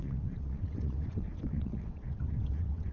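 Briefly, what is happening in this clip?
Wind rumbling on the microphone and water moving against the hull of a folding kayak gliding across calm water.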